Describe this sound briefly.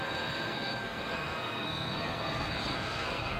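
Radio-controlled scale model helicopter in flight: a steady high whine from its motor and rotor, sliding down and back up in pitch several times as it flies past and turns.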